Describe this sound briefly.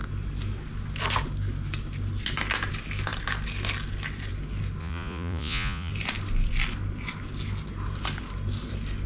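Lotus Biscoff biscuits being crushed and crumbled between the fingers: a run of small, dry, irregular crackles.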